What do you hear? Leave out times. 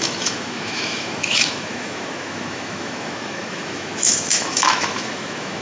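Small hand pruning snips cutting through philodendron leaf stems.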